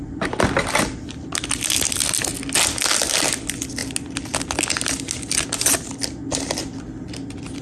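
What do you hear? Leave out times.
A trading-card pack wrapper being torn open and crinkled by hand.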